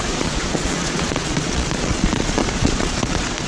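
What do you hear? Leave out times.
Steady rain falling on leaves and wet paving, with a dense patter of close individual drop hits.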